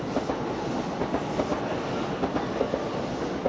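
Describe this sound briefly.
JR East E233-series electric commuter train running past.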